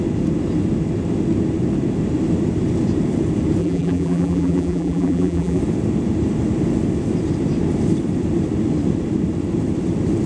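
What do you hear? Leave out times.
Cabin noise of a Boeing 737-800 climbing after takeoff: its CFM56-7B turbofan engines and the airflow over the fuselage, heard from a window seat over the wing as a steady, dense low rumble.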